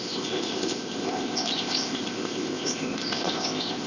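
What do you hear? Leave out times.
Small birds chirping over a steady outdoor background hiss, with a few sharp clicks.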